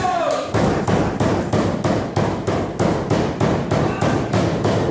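Rapid, even banging at about four sharp hits a second, keeping up a steady rhythm at ringside of a wrestling match.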